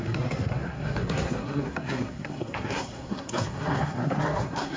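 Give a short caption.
Kobelco excavator's diesel engine running steadily under load, with many irregular clanks and scrapes of the steel bucket working against rock.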